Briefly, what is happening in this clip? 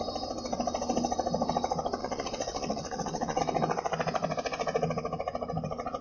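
Small two-seat helicopter on the ground with its main rotor winding down.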